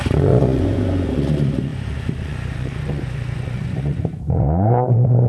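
VW Golf Mk8 GTI's 2.0-litre turbocharged four-cylinder engine running through an Armytrix valvetronic turbo-back exhaust with a 200-cell sport catalytic converter. The car is stationary. Its note rises briefly just after the start, then settles to a steady idle. About four and a half seconds in, the throttle is blipped and the revs climb quickly and hold higher.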